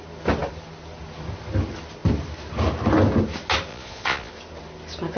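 Damp cotton rag rugs being pulled out of a front-loading washing machine drum: a series of knocks and thumps against the machine, the sharpest about two and three and a half seconds in, with fabric rustling over a low steady hum.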